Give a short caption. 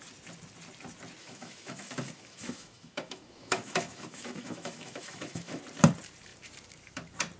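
Phillips screwdriver working the power supply's rear screws out of a steel PC case: faint irregular clicking and scraping of the bit in the screw heads and gloved hands on the metal chassis.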